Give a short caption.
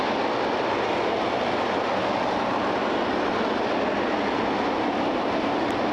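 RS-25 liquid-hydrogen/liquid-oxygen rocket engine firing in a hot-fire test: a steady, unbroken rush of exhaust noise that holds the same level throughout.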